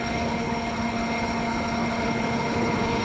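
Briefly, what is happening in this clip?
RC model plane's motor and propeller whining steadily, heard from on board with wind rushing past.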